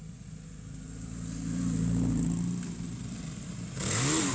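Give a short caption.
A group of motocross dirt bikes approaching and riding past close by, their engines revving up and down.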